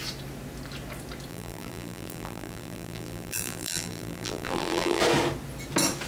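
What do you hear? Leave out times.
Tableware handled at a desk: a utensil knocking against a glass bowl and a metal mug set down on the wooden desktop, a few separate sharp knocks.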